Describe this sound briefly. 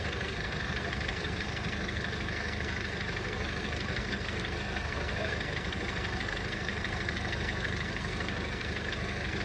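Level crossing warning bell ringing steadily, over the low steady rumble of an idling engine.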